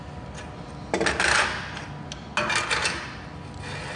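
Metal dynamics trolley handled on an aluminium track: two brief clattering, rubbing sounds, the first just over a second in and the second about two and a half seconds in, as the cart is set down and its wheels run along the track.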